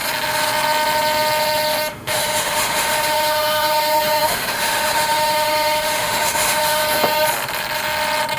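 KST X10 mini wing servo, driven by a servo tester, humming with a steady high whine as it holds the aileron deflected. The hum cuts out briefly about one and a half seconds in and changes twice as the servo moves the aileron to new positions.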